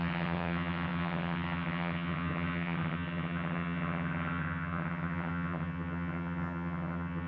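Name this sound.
jet engine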